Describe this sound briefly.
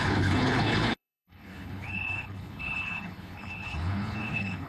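A gas engine running steadily.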